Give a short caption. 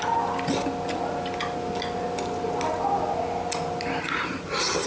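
A person eating braised chicken close to the microphone: lip smacking and chewing, with scattered sharp clicks as meat is pulled off the bone, over a steady faint hum.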